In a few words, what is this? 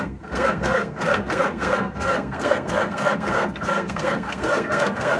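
tractor starter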